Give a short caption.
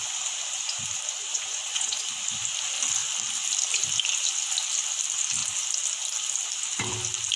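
Cornflour-battered baby corn pieces deep-frying in hot oil in an iron kadai: a steady, dense sizzle with fine crackling pops.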